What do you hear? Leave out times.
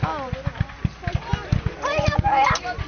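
Cavalry horses galloping over dry ground, a dense rapid patter of hoofbeats, with men's voices shouting over it.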